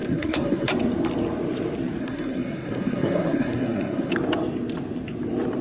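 Steady low rumble of outdoor background noise, with two sharp clicks about half a second and a second in and a few fainter ticks later.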